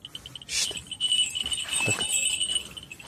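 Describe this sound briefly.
Small bells jingling quietly and continuously.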